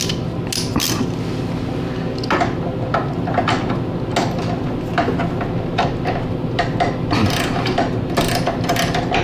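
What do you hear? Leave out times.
A half-inch wrench working the float-bowl nut off the carburetor of a Tecumseh 10 HP snowblower engine: irregular metallic clicks and clinks, some in quick runs.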